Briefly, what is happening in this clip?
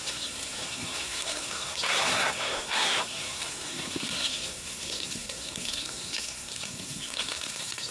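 Hands rustling through grass and crumbling soil while pulling a small tree's root ball out of the ground.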